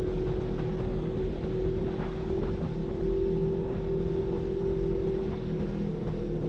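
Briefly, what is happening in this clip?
CFMoto 400NK motorcycle's parallel-twin engine running under way, heard from the rider's position.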